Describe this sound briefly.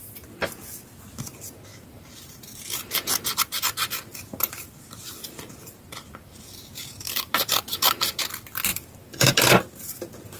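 Scissors snipping through a printed photo in two quick runs of short crisp cuts, with paper rubbing and rustling as the prints are handled.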